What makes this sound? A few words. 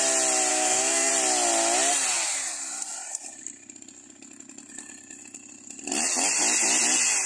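chainsaw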